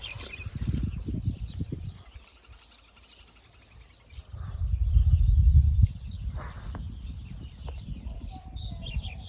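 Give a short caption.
Insects chirping in a steady high-pitched trill.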